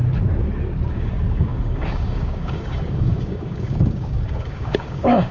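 Steady low rumble of the trolling boat's engine mixed with wind on the microphone, and water against the hull.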